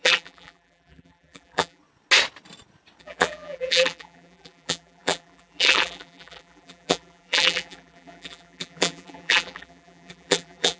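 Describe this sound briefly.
A cleaver chopping river snails on a wooden block.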